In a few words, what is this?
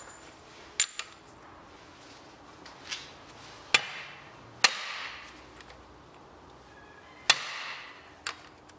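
hammer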